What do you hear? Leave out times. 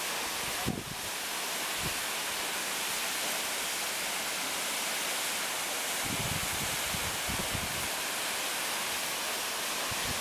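Waterfall pouring down a steep rock face.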